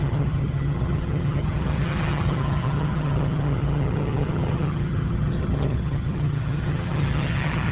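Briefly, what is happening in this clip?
Single-cylinder Yamaha Aerox scooter riding along a street: a steady low rumble of engine, road and wind on the microphone.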